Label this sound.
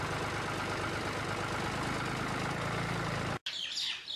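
toy motor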